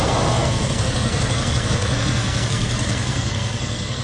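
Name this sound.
motorcycle engine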